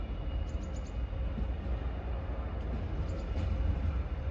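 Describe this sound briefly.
DB class 628 diesel multiple unit approaching along the track, its engine and wheels growing gradually louder as it nears.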